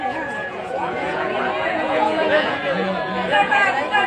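Chatter of a group of people all talking at once in a room, with no single voice standing out.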